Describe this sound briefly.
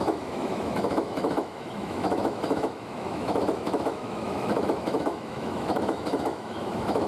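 JR West 323 series electric train running past close by, its wheels clattering over rail joints and points in a dense, irregular run of clacks.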